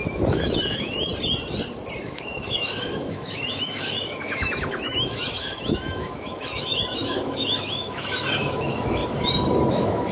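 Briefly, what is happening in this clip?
Many small birds chirping at once, a dense chorus of short, curving high notes overlapping without pause, over a low rumbling background.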